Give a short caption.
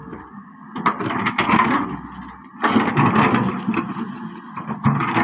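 Solar 130 excavator running while its steel bucket scrapes and grinds against a large stone slab and rubble.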